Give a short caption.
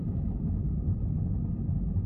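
Cabin sound of an Airbus A320-214's CFM56 engines at low power while the jet taxis: a steady deep rumble with a faint steady whine over it, heard from a window seat over the wing.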